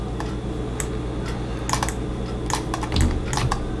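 Irregular clicks and taps of a computer keyboard and mouse, about nine in all, over a steady low hum.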